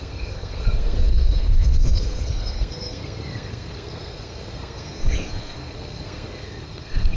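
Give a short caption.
Cordless drill boring holes through black inch poly pipe, running in four short bursts of whine.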